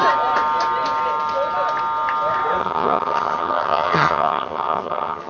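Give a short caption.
Fans' sirens sounding to greet a goal, over crowd voices. A tone rises in pitch, breaks into a fast warble, rises again.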